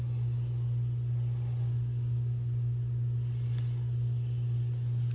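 A steady low hum with no other distinct sound: background room tone.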